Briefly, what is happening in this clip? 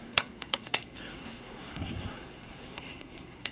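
A mobile phone being handled: a dozen small sharp clicks in two clusters, with a soft low bump between them, over faint room tone.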